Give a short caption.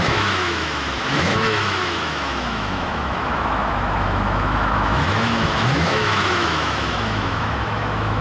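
2020 Toyota Camry XSE's 3.5-litre V6, heard at its exhaust from beneath the rear of the car.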